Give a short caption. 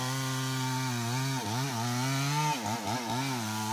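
Stihl MS 382 two-stroke chainsaw cutting into the trunk of a sengon tree at full throttle, its engine pitch wavering up and down as the chain bites into the wood.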